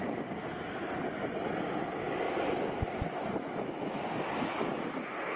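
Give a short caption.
Boeing 737's twin turbofan engines at high thrust as it starts its takeoff roll, a steady jet roar heard from behind the aircraft with a faint high-pitched whine above it.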